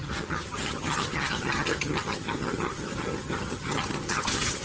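A dog panting rapidly while it scuffles about on dry, dusty ground.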